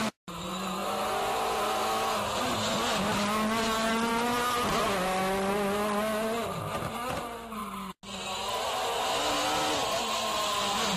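Rally cars' engines revving hard through a hairpin, the engine note rising and falling with gear changes and lifts off the throttle. The sound cuts out abruptly twice, for a split second each time, where passes by different cars are spliced together.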